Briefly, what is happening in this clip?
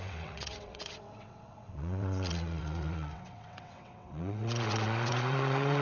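Rally car engines on a stage.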